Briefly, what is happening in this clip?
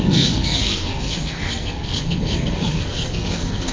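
Birds chirping and calling.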